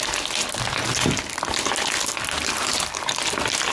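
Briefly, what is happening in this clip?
Thick slime full of foam beads being kneaded and stretched by hand, making dense sticky crackling with small pops and crunches.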